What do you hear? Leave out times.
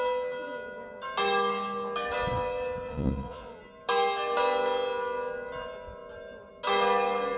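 Church bells rung full-circle by hand (a distesa) on ropes, from a post-war ring in G cast by Giacomo III Crespi of Crema.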